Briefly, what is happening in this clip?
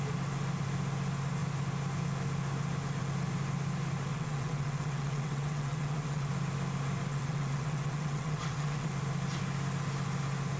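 Fire engine's engine running steadily, heard from inside the cab as a constant low drone.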